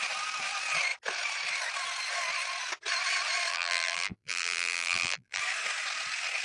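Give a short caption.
12 V Kimo cordless drill spinning a bristle brush attachment against a bathtub.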